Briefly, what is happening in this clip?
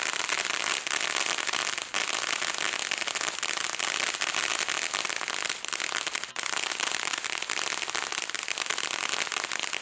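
Black Cat Illuminati firework fountain burning, with a dense, continuous crackling over a rushing hiss.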